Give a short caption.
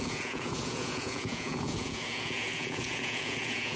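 Vacuum cleaner running steadily with its brush nozzle sucking up a pile of lint and dust from carpet, with irregular clicks and rattles as small hard bits like beads and pebbles are pulled up the hose.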